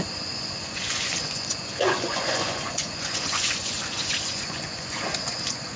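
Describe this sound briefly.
Dry rustling and crackling of lemongrass stalks being peeled apart by hand, with a few sharp snaps.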